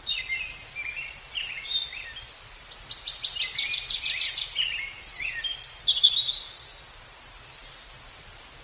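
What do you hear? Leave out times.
Songbirds singing in bursts of varied chirping phrases, broken by short pauses, with three fast high trills of rapidly repeated notes standing out as the loudest parts.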